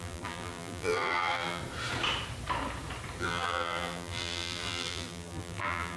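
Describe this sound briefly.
A person breathing hard through the nose and mouth with the effort of lifting dumbbells.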